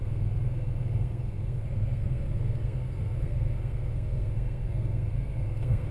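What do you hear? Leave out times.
Toyota Land Cruiser 80 series driving, a steady low rumble of engine and running gear.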